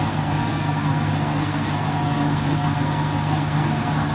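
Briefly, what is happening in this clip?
Candy washing machine on its final spin: the drum spins at a steady speed with an even motor hum and whine that holds one pitch throughout.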